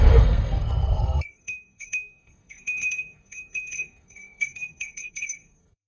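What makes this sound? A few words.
crab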